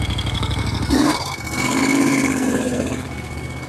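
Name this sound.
motorcycle engine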